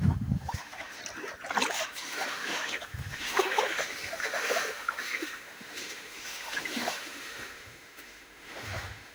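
Small waves splashing and slapping in irregular bursts, with wind buffeting the microphone in low gusts; the loudest gust comes right at the start.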